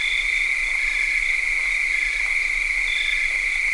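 Crickets trilling in a steady high chorus at night, with shorter calls above and below it coming and going every second or so.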